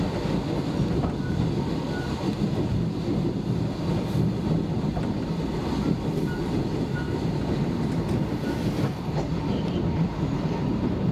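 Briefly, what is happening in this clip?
Steam-hauled train running along the rails: a steady rumble of wheels on track with occasional clicks.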